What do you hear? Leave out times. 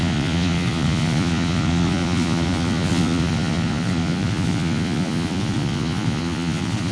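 Distant engine noise.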